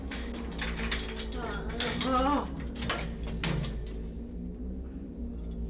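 Rapid clinks and knocks over a steady low hum, with a short wavering pitched sound about two seconds in.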